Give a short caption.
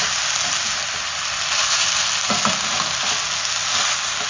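Drumstick leaves, onions and chillies sizzling in hot oil in a metal kadai while being stirred with a perforated spatula, which knocks and scrapes against the pan a few times.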